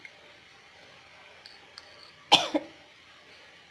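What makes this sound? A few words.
spoon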